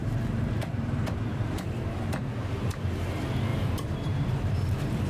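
Cleaver chopping roast duck on a thick round wooden chopping block: a series of sharp chops, about two a second, over a steady low rumble of street traffic.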